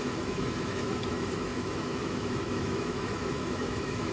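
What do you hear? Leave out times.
A steady machine hum holding a constant pitch, without a break.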